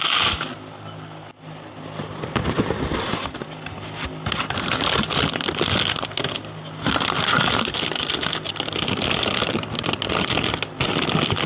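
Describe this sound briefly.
Clear plastic bags crinkling and rustling, with paper handled, as hands unpack a plastic model kit's parts runners.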